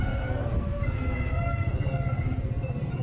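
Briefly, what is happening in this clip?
Steady low rumble and buzz of a gravel bike rolling over wet brick paving, with wind on the bike-mounted microphone. Short squeaks and tones from the riding group come and go over it.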